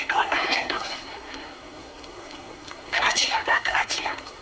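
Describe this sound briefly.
A man whispering in a few short, breathy phrases, with pauses between them.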